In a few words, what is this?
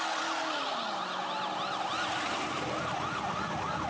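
siren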